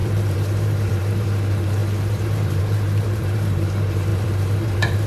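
Steady low hum and hiss from a pot of vegetables in tomato sauce simmering on an induction hob, with one light click about four and a half seconds in.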